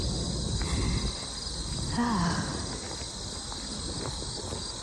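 Steady high-pitched chorus of field insects in a summer meadow, running throughout over a low rumble, with a brief voice sound about two seconds in.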